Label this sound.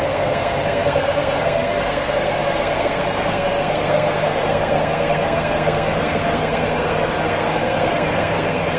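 washing machine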